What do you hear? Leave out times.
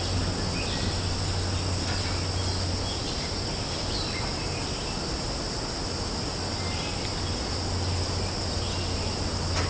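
Outdoor ambience: a steady high-pitched drone of insects, with scattered short chirps and a low steady hum underneath.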